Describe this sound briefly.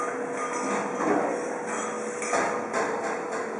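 Metal sausage rack rattling and clanking as it is pushed into a steel smokehouse chamber.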